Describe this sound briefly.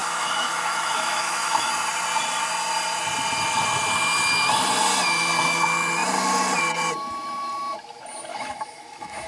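Electric thrusters of an underwater robot running, heard underwater as a mix of steady motor tones that step up and down in pitch.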